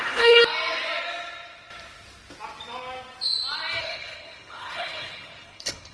ratingen west, sportzentrum, hallenhandball
project: social ambiences/ listen to the people - in & outdoor nearfield recordings